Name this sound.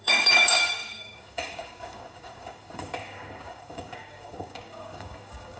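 bowl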